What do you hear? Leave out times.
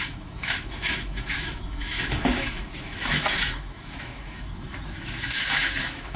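Thin sensor cable being fed through a plastic boiler flue pipe, rubbing and scraping against the plastic, with the clicks and light knocks of the pipe being handled.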